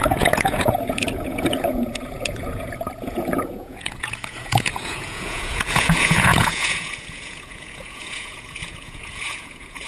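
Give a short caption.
Surf water washing and splashing around a GoPro held in shallow water.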